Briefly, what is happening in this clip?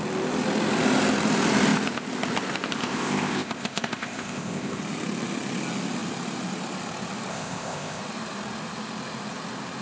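A pack of dirt-track racing go-karts running at full throttle.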